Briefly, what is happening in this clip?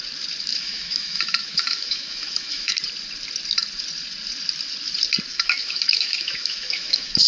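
Underwater ambience on a wreck dive.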